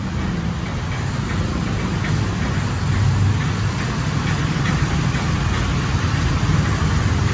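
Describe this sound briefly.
Motorcycle, scooter and small-vehicle engines idling and creeping in a traffic jam inside a narrow roofed underpass, making a steady, dense engine drone.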